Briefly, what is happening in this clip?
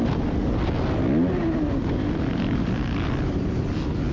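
Motocross dirt bike engine heard close from on board, revving up and falling back again and again as the rider accelerates, shifts and rolls off around the track.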